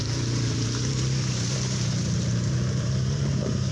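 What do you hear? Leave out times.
Small ATV engines of up to 250 cc running and revving, their pitch rising and falling with the throttle.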